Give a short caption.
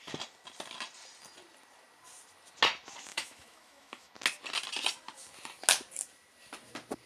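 Handling of a plastic DVD case and disc: a string of sharp plastic clicks and short rattles as the case is snapped open, the disc is pried off its hub and set on an Xbox 360's open disc tray. A faint steady high tone runs underneath.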